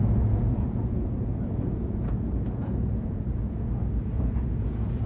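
A boat engine droning steadily, a low even rumble. The sound drops out for a split second right at the start.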